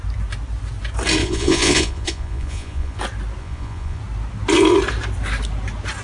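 Mouth sounds of wine tasting: wine slurped and swished in the mouth, in two short noisy bursts, one about a second in and a louder one near the end.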